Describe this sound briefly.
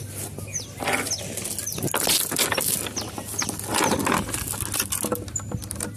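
Scattered clicks and knocks of handling at a wooden corral gate.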